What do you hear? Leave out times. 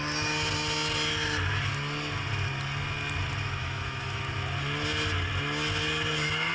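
Snowmobile engine running under way, its pitch rising and falling with the throttle.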